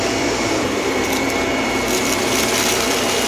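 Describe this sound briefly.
Shark upright vacuum cleaner running steadily as it is pushed back and forth over carpet, sucking up scattered small debris.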